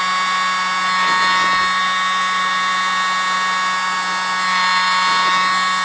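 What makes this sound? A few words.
mini blower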